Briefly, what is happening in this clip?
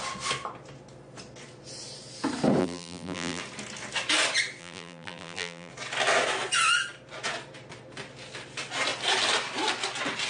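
Long latex modeling balloons rubbing and squeaking in irregular bursts as they are handled and twisted.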